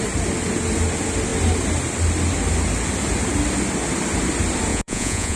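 Steady rush of water from a shallow mountain stream pouring over rocks and out of a pipe, with a low rumble underneath. The sound cuts out abruptly for an instant about five seconds in.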